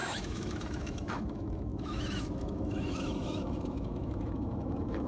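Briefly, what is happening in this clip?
Brushless electric motor of a Traxxas Slash 2WD RC monster truck whining up in pitch as the truck accelerates away.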